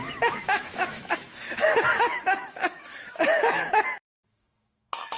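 Many cats meowing over one another, a rush of short rising-and-falling calls that cuts off suddenly about three and a half seconds in.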